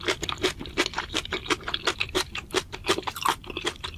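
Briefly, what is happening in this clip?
Close-miked ASMR eating: chewing and crunching of spicy seafood and noodles, including octopus, as a dense run of quick mouth clicks.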